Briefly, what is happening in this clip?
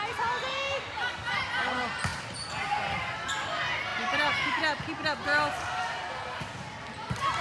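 Volleyball rally on a wooden gym floor: sneakers squeaking in short chirps as players shift, a few sharp hits of the ball, and voices of players and spectators calling out in a large echoing hall.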